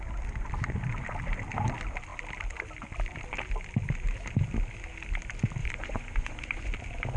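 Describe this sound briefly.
Underwater sound through a camera's waterproof housing.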